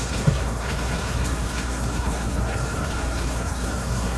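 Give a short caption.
Water running steadily from a tap while hands are washed under it.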